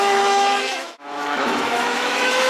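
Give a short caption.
GTE race car engines at high revs, chiefly the Porsche 911 RSR's flat-six, with the pitch climbing under acceleration and dropping back at each upshift.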